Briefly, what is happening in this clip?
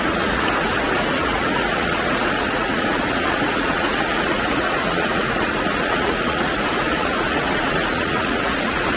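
The Virgin River running shallow over rocks and small riffles: a steady rush of water.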